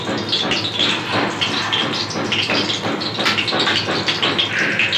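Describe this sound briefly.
Breadcrumb-coated chicken kababs on wooden skewers sizzling in a pan of hot oil: a steady, dense crackle.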